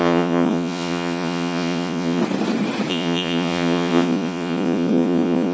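Motorcycle riding along a paved road: steady wind rush on the microphone mixed with engine and tyre noise.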